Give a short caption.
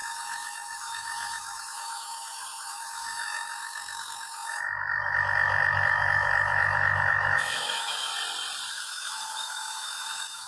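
Wire brush wheel on a bench grinder scrubbing rust off a steel masonry trowel blade: a steady, scratchy grinding noise.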